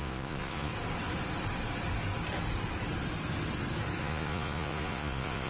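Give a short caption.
Road noise inside a moving car with a window open: wind rushing past and a low rumble of tyres and engine.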